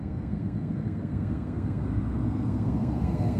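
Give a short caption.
Vy Class 75 (Stadler FLIRT) electric multiple unit approaching and passing close by: a low rumble of wheels on rails that grows steadily louder.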